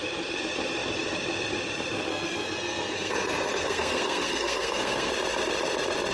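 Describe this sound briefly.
Small electric motor and gearbox of a 1:12-scale RC Porsche Cayenne whining at high speed, fed from a variable power supply turned up past its normal voltage, with its tyres spinning against concrete in a burnout. The pitch and loudness change abruptly a few times.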